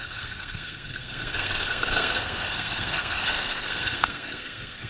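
Skis sliding and scraping over groomed snow, a steady hiss that swells in the middle and eases toward the end, with one short click near the end.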